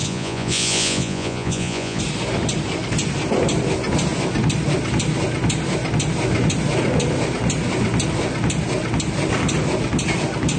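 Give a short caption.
DIPO KDP-326S plastic bag making machine running at speed: a rapid, even clatter of its cycling sealing and cutting strokes over a steady hum.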